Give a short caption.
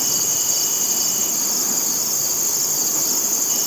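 Steady high-pitched chorus of crickets and other field insects.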